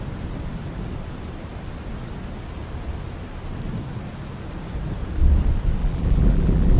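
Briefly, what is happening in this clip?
Steady rain falling, with thunder.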